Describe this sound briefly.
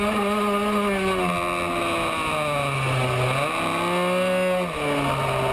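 Racing minibike's small two-stroke engine at full chat from an on-board camera, its revs climbing for long stretches and dropping sharply several times as the rider backs off for corners.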